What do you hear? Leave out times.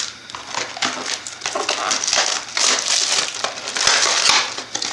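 Foil-wrapped Bowman Chrome baseball card packs crinkling and rustling as they are pulled from their hobby boxes and stacked, with irregular crackles and light taps of packs set down on the table.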